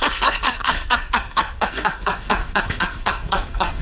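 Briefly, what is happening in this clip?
A man laughing hard.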